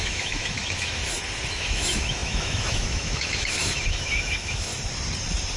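Field ambience: faint, scattered chirping over a low, uneven rumble.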